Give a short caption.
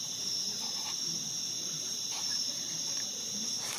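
Steady chorus of night-singing insects, an unbroken high trill, with a few faint small ticks and rustles underneath.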